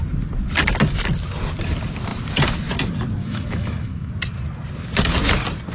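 Scattered knocks and clicks from handling a just-caught bluefish aboard a kayak, over a steady low rumble.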